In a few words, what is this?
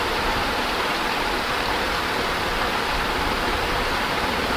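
background noise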